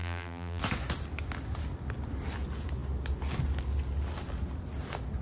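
Footsteps pushing through tall grass and brush, uneven crunching steps with leaves and twigs rustling and snapping, over a low steady rumble.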